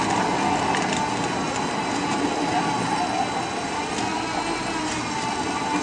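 Quarry stone-cutting chain saw machine running steadily, its chain cutting into a marble block: a dense mechanical cutting noise with a few faint ticks.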